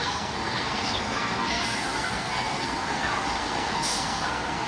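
Steady city street traffic and engine rumble, with a vehicle passing close by near the start and two brief high hisses at about two and four seconds in.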